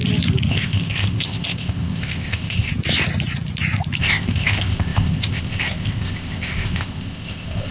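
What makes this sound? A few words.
cricket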